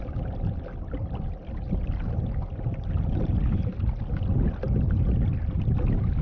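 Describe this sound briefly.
Water washing along the hull of a kayak under way.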